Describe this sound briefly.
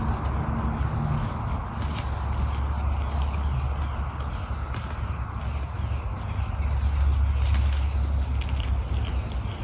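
A chorus of insects chirping, many short high chirps repeating over a steady high trill, with a low rumble underneath that swells a few times.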